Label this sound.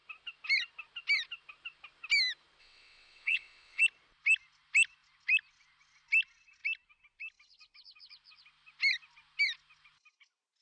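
avocet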